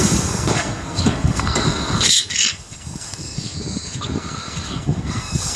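Caged green parrot calling, with one loud, short, high-pitched call about two seconds in, after a few fainter calls over a low rumble.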